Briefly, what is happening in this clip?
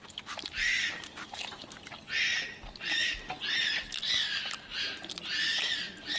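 A small animal calling repeatedly: about eight short, high chirps in a loose series.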